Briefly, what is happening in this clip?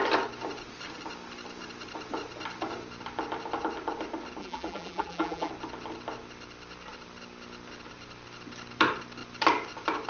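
Small brass hinge and latch hardware being unscrewed from a wooden chest with a hand screwdriver.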